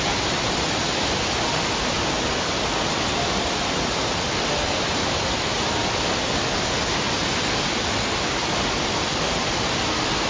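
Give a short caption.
Stream water rushing over rocks: a loud, steady, unbroken rush.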